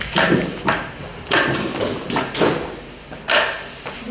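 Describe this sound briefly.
A sponge mop swishing and scraping across a tiled floor in a run of irregular strokes.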